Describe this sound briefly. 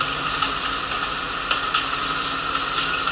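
Inside a standing city bus: a steady mechanical hum from the bus, with scattered sharp metallic clicks and clinks.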